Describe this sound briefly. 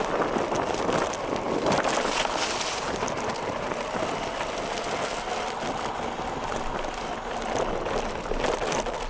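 Radio-controlled car driving over grass and ground: steady motor and tyre rumble with a faint wavering whine and a few sharp knocks as it bumps along.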